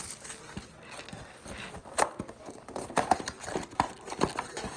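Cardboard Bowman Sapphire trading-card box being handled and opened: irregular taps, clicks and scrapes of cardboard as the top flap is worked open, with one sharper tap about two seconds in.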